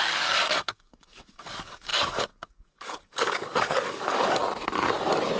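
A manual hand-crank ice auger cutting into lake ice, its blades making a gritty scraping crunch. It comes in two spells with a pause between them, a short burst in the pause, and the second spell starts about three seconds in.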